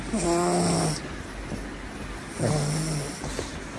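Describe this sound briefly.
A pug snoring.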